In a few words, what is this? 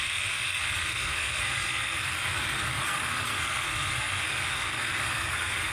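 wind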